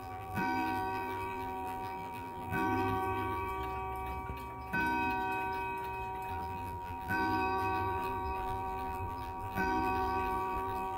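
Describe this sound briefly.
Howard Miller triple chime mantel clock striking twelve for the hour.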